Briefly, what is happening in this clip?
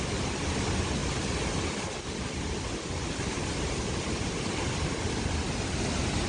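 Floodwater gushing through the lifted spillway gates of the Musi Project dam and churning at the foot of the spillway.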